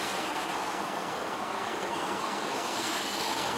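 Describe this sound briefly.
Road traffic noise: a motor vehicle passing on the road.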